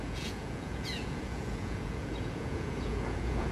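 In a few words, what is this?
drongo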